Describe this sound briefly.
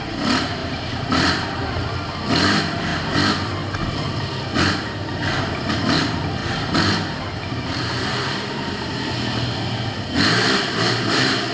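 ATV engine running inside a stone railway tunnel.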